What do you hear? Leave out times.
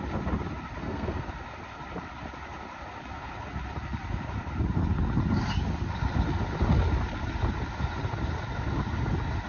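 Mack dump truck's diesel engine idling steadily, parked.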